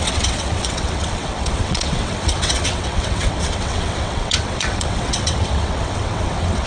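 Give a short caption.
Torque wrench and socket on engine-mount bolts making a few sharp metallic clicks at irregular intervals over a steady low rumble, as the bolts are brought up to 65 foot-pounds.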